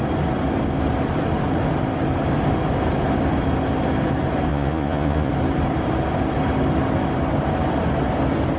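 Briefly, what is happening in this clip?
Kuraki AKB-13 horizontal boring mill's 5.12-inch spindle running at about 1000 rpm: a loud, constant machine hum with several steady tones.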